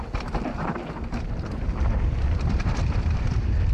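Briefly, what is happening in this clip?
Heavy wind buffeting on a camera microphone: a loud, continuous low rumble with rushing noise over it, as from a mountain bike ridden fast downhill.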